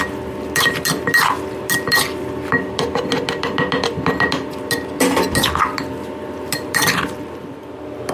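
Metal spoon clinking and scraping against a mortar as noodle salad is tossed, in quick irregular clinks with a slight ring; they stop about seven seconds in.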